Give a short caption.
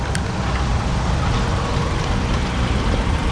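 Mitsubishi ASX's 1.8-litre MIVEC inline-four engine idling steadily.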